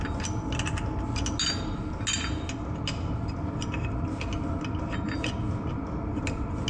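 Small metallic clicks and clinks of a Garrett T04E turbocharger being taken apart by hand, with louder clinks about one and two seconds in.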